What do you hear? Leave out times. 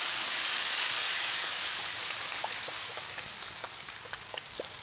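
Chicken legs frying in hot oil in a steel wok, sizzling.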